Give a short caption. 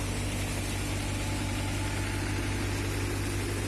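Tractor diesel engine running steadily, driving a multi-crop thresher through its PTO shaft, with the thresher running along with it while threshing chickpeas.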